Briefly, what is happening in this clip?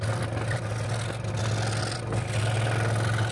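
Scroll saw running and cutting through stacked wood: a steady motor hum under the rasp of the reciprocating blade.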